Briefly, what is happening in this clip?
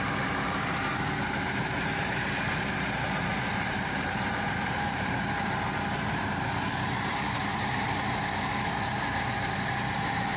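Massey Ferguson 385 tractor's four-cylinder diesel engine running steadily under load while it drives a wheat-straw chopper.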